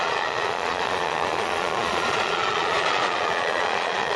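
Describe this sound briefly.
Steam locomotive 71000 Duke of Gloucester, a three-cylinder Pacific, working an express train past at speed.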